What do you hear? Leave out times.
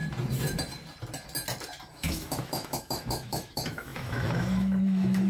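Metal serving tongs and cutlery clinking and knocking against ceramic plates and a serving bowl as roast chicken is served, with many quick clinks.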